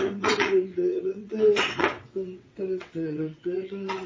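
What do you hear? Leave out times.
Dishes and cutlery clinking and clattering as they are handled and set down, a run of sharp knocks and clinks.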